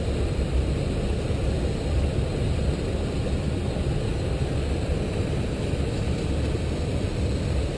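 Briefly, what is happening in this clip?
Steady flight-deck noise of an Airbus A320 in flight, a dense low rumble of airflow and engines that holds even throughout.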